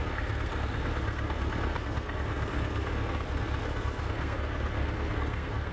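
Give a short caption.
Vintage farm tractor engine running steadily while pulling a plough.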